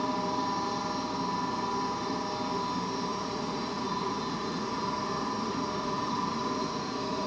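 Goodman gas furnace's draft inducer motor running steadily, a motor whine of several constant tones over a hum, during an ignition attempt; the inducer is working as it should.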